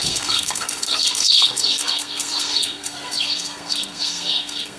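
Small birds chirping, short high calls repeating again and again, with one louder chirp about one and a half seconds in.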